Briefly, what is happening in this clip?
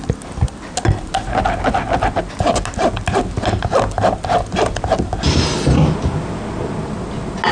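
Kitchen utensil sounds: a spatula working red pepper purée through a fine mesh sieve over a glass bowl, in a run of quick scrapes and taps.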